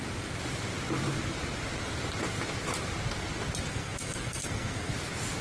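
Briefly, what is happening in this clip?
Steady rain, with clinks and scrapes of a metal spoon and tongs against a round griddle pan as rice is turned out and stirred.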